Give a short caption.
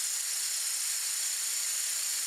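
Steady hiss of compressed air rushing through a venturi nozzle onto a fan blade, with the venturi open and drawing air.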